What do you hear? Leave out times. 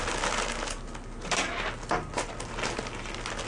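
Plastic packaging crinkling and rustling continuously as it is handled and pulled off a puppet.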